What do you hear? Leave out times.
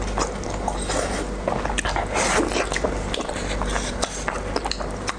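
Close-miked eating sounds: noodles being slurped and chewed, with many irregular wet smacks and clicks.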